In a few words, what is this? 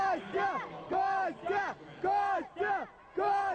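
crowd chant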